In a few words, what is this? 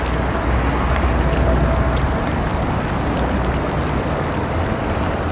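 wind and water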